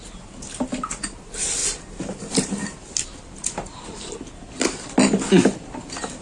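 Close-up chewing and mouth sounds of someone eating wild olive (heiyai) fruit, with many small clicks and crackles. There is a brief sound from the voice about five seconds in.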